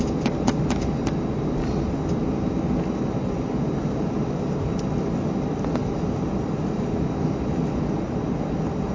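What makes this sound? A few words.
jet engine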